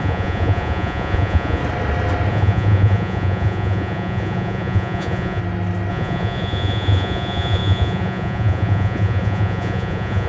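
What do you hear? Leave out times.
Cab noise of an electric train running along the track.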